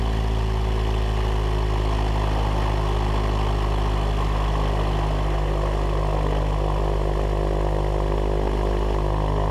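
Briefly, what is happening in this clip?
A light aircraft's engine and propeller running at low, steady taxi revs.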